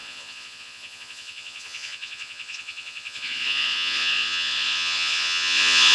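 ATV engine running low with an even, fast putter, then opening up about three and a half seconds in. It revs with the pitch rising to a peak and falling back near the end as the throttle eases.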